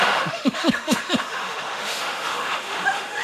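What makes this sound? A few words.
audience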